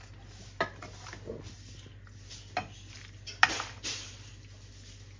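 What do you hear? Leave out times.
Kitchen utensils clinking and knocking against pots and dishes.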